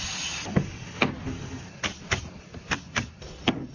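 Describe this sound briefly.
Framing lumber being nailed.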